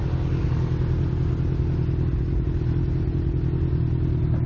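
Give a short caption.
Honda CB1000R's inline-four engine running at low, fairly steady revs as the motorcycle rolls slowly.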